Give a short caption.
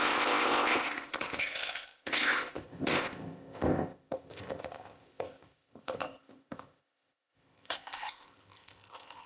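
Kitchen handling sounds at a refrigerator: a series of knocks and clinks of bottles, a plastic pitcher and dishes.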